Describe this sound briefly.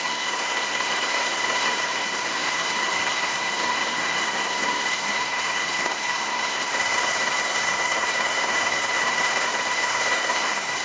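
Aircraft turbine engine whining steadily: a high, even whine of several tones over a hiss, with little low rumble.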